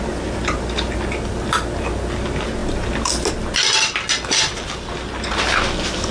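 Scattered light clicks and scrapes of a metal fork against a plate, with chewing, at a table meal; a cluster of sharper clicks comes a little past halfway.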